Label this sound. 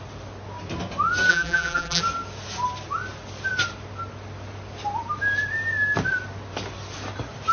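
whistling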